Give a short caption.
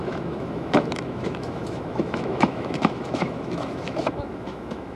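A string of sharp, irregular taps and clicks over a steady background hiss.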